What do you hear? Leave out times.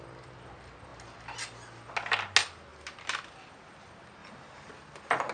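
Brush cutter handle clamp and throttle grip parts clicking and clinking as they are handled and fitted together.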